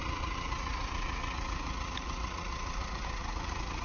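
Farm tractor's diesel engine running steadily at low revs as the tractor creeps forward, with an even low throb of firing pulses and a thin steady whine above it.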